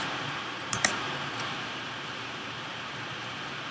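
A few faint clicks from computer input, two close together about a second in, over a low steady room hiss.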